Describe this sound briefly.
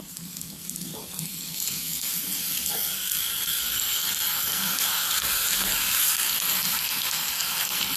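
Atlas N scale ALP-45DP model locomotive and multilevel coaches running on sectional track: a faint high motor whine under a fizzing crackle of tiny clicks from the wheels on the rails.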